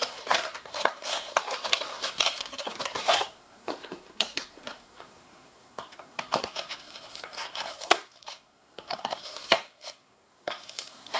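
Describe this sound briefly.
Moulded paper-pulp egg trays being handled and stacked: irregular dry rustling and scraping of cardboard on cardboard.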